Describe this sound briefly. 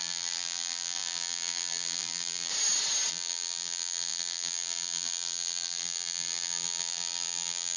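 Syma S33 radio-controlled coaxial helicopter in flight.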